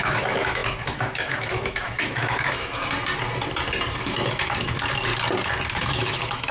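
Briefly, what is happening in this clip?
Old hand-cranked cast-iron meat grinder mincing raw beef.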